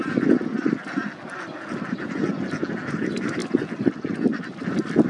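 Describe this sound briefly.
A large flock of domestic ducks quacking, many short calls overlapping into a continuous chorus.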